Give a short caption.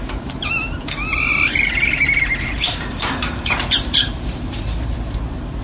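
Green-cheeked conure giving soft, quiet calls.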